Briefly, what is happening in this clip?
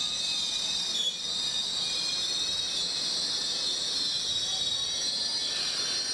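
Passenger train coaches rolling slowly along a station platform with a steady high-pitched squeal of several held tones from the steel wheels.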